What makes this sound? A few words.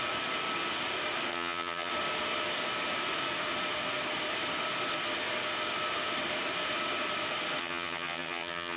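printer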